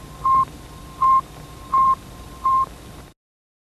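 Recording of Sputnik 1's radio beacon as heard on a shortwave receiver just above 20 MHz: a steady series of short, high beeps, about one every three-quarters of a second, over a hiss of static. It cuts off suddenly a little past three seconds in.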